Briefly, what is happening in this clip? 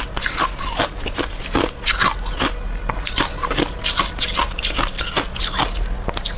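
Frosty crushed ice being bitten and chewed: a dense, continuous run of crisp cracks and crunches.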